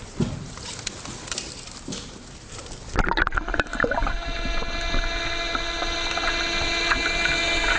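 Water splashing and dripping around a diver wading in, then an abrupt change about three seconds in to underwater sound: diver propulsion scooter motors running with a steady whine of several held tones over a low rush.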